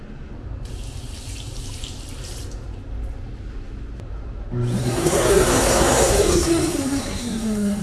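Jet-type slot hand dryer blowing: a strong rush of air with a motor whine that spins up quickly, then winds down slowly as the blast stops. A shorter, fainter hiss comes earlier, about a second in.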